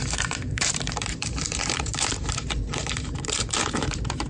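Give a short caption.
Baseball card pack wrapper being torn open and crinkled by hand.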